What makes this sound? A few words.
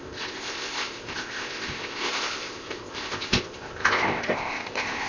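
door latch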